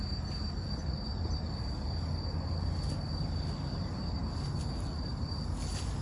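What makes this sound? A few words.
cricket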